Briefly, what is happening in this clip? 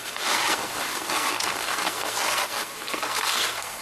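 Blue paper towel and green tissue paper rustling and crinkling as hands unwrap a gift, in uneven bursts of crackle.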